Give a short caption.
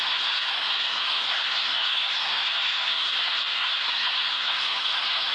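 Märklin model trains running on the layout: a steady, even whirring hiss of motors and wheels on the track.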